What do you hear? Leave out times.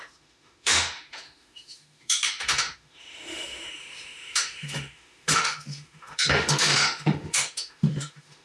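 Hand tools and wires clicking, clinking and scraping against a metal ceiling electrical box as pliers work the wires, in irregular sharp knocks.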